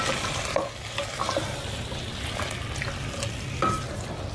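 Wooden spoon stirring diced tomatoes, carrots and onions in a stainless steel pot, over a steady low sizzle of the vegetables frying. The spoon knocks against the pot about half a second in and again about three and a half seconds in.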